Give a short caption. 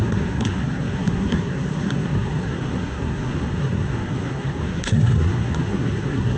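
Thumps from a changquan performer's footwork landing and stamping on a carpeted floor, three of them.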